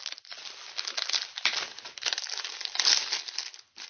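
A small clear plastic bag crinkling as it is handled and opened by hand, in a string of irregular crackles, loudest about three seconds in.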